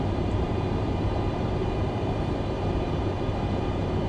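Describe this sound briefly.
Steady flight-deck noise of a Boeing 747-400ERF waiting on the ground after engine start: engines at idle and the rush of cabin airflow, with a low hum and faint steady whines.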